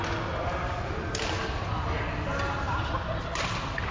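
Badminton rackets striking a shuttlecock: two sharp cracks about two seconds apart, over a background murmur of voices in a large sports hall.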